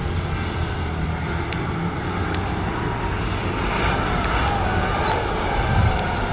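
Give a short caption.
Diesel farm tractors pulling forage wagons driving past.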